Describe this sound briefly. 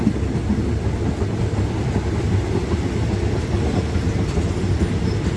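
A passenger train running along the rails: a steady rumble of wheels on track that holds at much the same level throughout.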